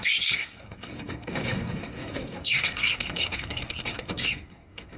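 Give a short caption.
A group of budgerigars calling in repeated bursts of high chatter.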